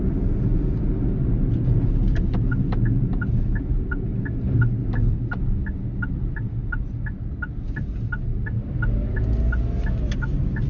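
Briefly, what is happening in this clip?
Cabin sound of a Suzuki Alto on the move: its 660 cc three-cylinder engine and road noise give a steady low rumble.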